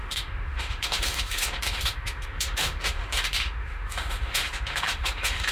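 Foil card-pack wrapper crinkling and crackling as it is torn open, in irregular crisp clicks, with one sharper snap about two and a half seconds in.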